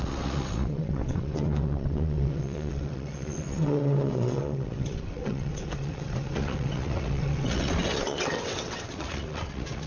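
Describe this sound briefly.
Side-loading garbage truck (Heil Rapid Rail on an Autocar WX64) heard from inside its hopper: the engine runs steadily under scattered knocks and clatter of recyclables and the body.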